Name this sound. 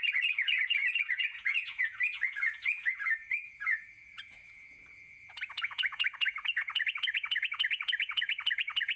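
songbird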